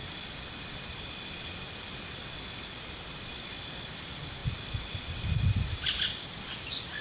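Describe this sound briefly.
Insects calling.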